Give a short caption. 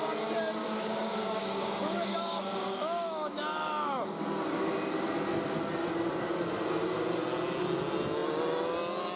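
A pack of 125cc two-stroke TAG racing karts on track. Several engine notes overlap, rising and falling as the karts brake and accelerate through the corners.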